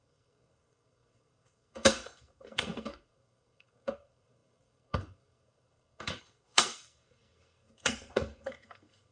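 A series of separate knocks and clunks about a second apart, the last few coming close together as the Ninja blender's jar is gripped and worked loose from its base.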